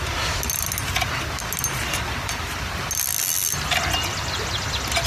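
Lew's Mach Smash spinning reel cranking in a small hooked bass: faint scattered mechanical clicks and ticks, with a brief rustling hiss about two and a half seconds in.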